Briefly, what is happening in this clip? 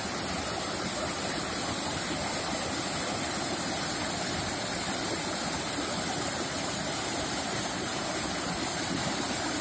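Waterfall cascading over rocks: a steady rush of falling water with a strong hiss.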